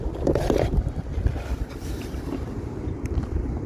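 Three or four sharp knocks close together about half a second in, then a low, steady rumble of wind on the microphone.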